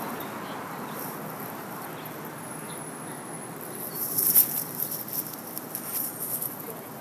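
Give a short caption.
Steady outdoor street ambience, a low even hum of distant traffic.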